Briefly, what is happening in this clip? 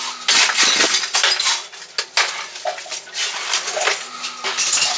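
Steel bricklayer's trowel scraping mortar and knocking against hollow clay bricks.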